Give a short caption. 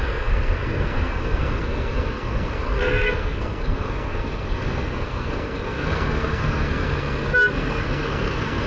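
Vehicle horns honking in slow road traffic over the steady low rumble of a moving motorcycle.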